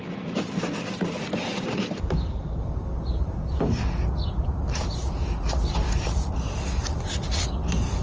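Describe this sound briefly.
A paintbrush dabbing and scraping in a plastic dish of polyurethane and wiping on a paper shop towel, with a few sharp clicks and taps.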